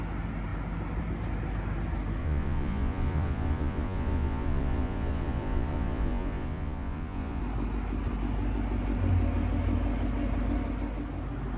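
Lexus LC500's V8 idling steadily, a low hum, with a brief swell about eight and a half seconds in.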